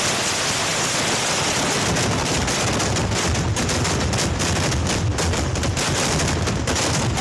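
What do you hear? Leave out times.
Dense fireworks barrage.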